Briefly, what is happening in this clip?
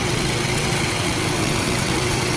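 A small engine running steadily at constant speed.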